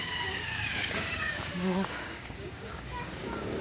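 Street traffic going by on the road next to the pavement, with one vehicle passing: a whine that falls slowly in pitch over about two seconds, over a steady low rumble.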